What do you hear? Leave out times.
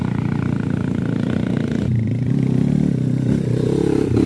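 Trail motorcycle engines revving as the bikes ride past one after another on a muddy track, several of them passing close by in turn.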